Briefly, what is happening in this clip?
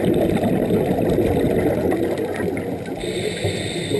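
Scuba diver's regulator breathing underwater.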